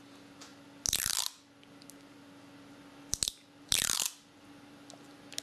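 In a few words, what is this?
tape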